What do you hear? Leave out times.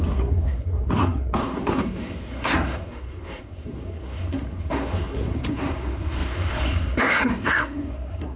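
Scattered knocks, clicks and scrapes of a drain strainer being pressed and worked into a stainless steel sink's outlet by hand.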